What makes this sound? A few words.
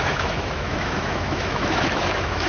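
waves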